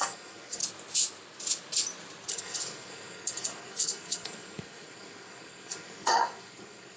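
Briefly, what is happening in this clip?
Metal spatula scraping and tapping on a non-stick frying pan as a fried egg is slid out onto aluminium foil: a run of short clicks and scrapes.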